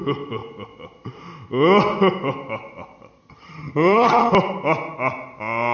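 A person laughing in several drawn-out bursts, each rising and then falling in pitch, with a sharp click about four and a half seconds in.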